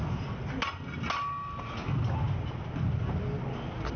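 Two sharp metallic clanks about half a second apart, the second ringing briefly, over a low rumble that swells and fades about once a second: the weight-stack plates of a gym cable machine knocking together during cable reps.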